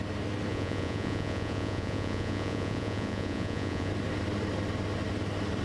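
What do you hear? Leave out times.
Tecnam P92 Echo Super light aircraft's Rotax 912 flat-four engine and propeller droning steadily in flight, at constant power with an unchanging pitch.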